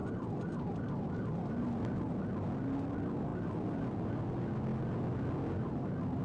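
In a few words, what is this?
siren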